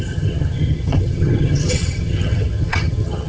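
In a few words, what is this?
computer mouse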